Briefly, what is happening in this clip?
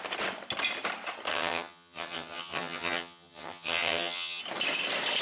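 Sped-up clatter of plastic Duplo bricks rattling and tumbling out of a cardboard box onto a table.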